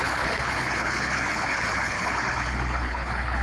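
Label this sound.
boat motor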